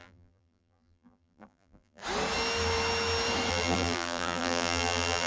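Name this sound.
electric drill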